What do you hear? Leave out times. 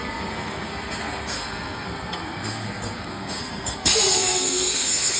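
Steady mechanical running noise of a thermal paper slitter-rewinder.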